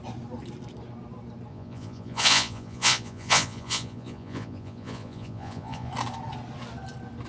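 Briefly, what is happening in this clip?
Close-up chewing and small wet mouth clicks.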